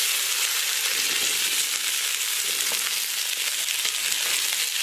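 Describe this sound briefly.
Food sizzling in hot oil in a pan.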